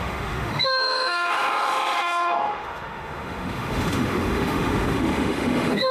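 EMD GP38 diesel locomotive's air horn sounding a multi-note chord in two long blasts as it passes, the first about half a second in and lasting nearly two seconds, the second starting near the end. Between the blasts the passing train rumbles on the rails.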